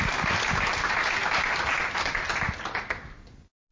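Audience applause, many hands clapping, dying away about three seconds in.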